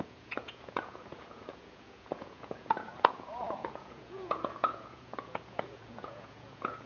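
Pickleball paddles striking the hard plastic ball during play: a string of sharp pops, more than a dozen, at uneven spacing.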